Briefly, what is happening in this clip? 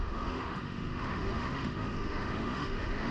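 Dirt bike engine running hard on the move, heard close from the rider's own bike, its revs rising and falling continually with the throttle as it rides through sand.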